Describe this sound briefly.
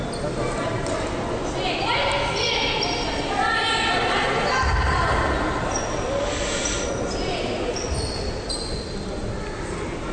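A basketball bouncing on a sports-hall floor during live play, with players and coaches shouting on court; the voices and bounces ring in the big gym.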